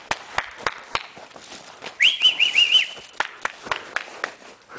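Footsteps crunching through dry leaves and crusted snow, irregular sharp crackles. A couple of seconds in comes a short warbling whistle of about five quick rising-and-falling notes, the loudest sound.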